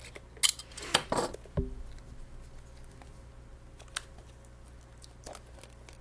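A plastic 4K Blu-ray disc case being handled: scattered clicks and taps, a short crinkling rustle about one and a half seconds in, and a soft thump just after.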